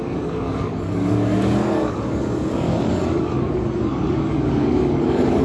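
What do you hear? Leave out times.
A pack of winged dirt-track sprint cars racing around the oval, several V8 engines overlapping and rising and falling in pitch.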